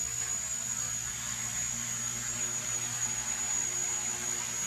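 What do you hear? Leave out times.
Small radio-controlled helicopter hovering and drifting low, its rotor and motor making a steady hum with a high whine on top.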